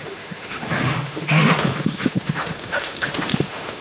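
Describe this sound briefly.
Ibizan hound puppies playing: paws pattering and scuffling on concrete, with a few short high yips.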